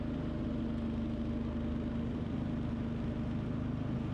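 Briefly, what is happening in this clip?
Wheel Horse 310-8 garden tractor's engine running steadily at constant speed while the tractor drives with its front-mounted snowblower.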